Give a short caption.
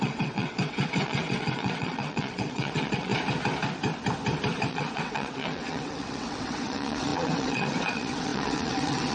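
Excavator-mounted hydraulic breaker hammering a concrete column: a fast, regular stream of blows.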